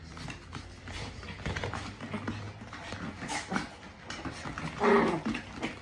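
Small dogs, chihuahuas and a poodle, play-fighting: their claws skitter and tap on a laminate floor, and one dog gives a short growly vocal about four and a half seconds in.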